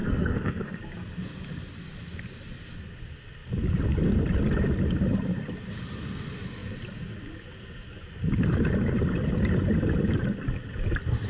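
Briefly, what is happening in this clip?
Scuba diver breathing through a regulator underwater: a short hiss on each inhale.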